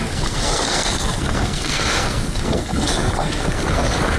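Wind buffeting the microphone, a steady low rumble, with scattered small splashes and knocks at the kayaks.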